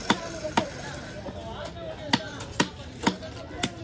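Heavy cleaver chopping a large trevally into steaks on a wooden log block: about six sharp strikes, two early on, then a pause of more than a second, then four more, about half a second apart.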